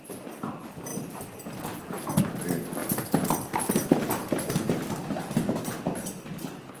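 Hoofbeats of a ridden Tennessee Walking Horse filly, a quick, uneven run of hoof strikes on the floor, loudest around the middle.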